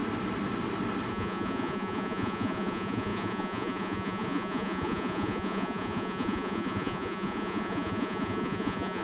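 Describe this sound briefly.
Steady mechanical hum with a thin high whine, heard inside a tower crane's operator cab.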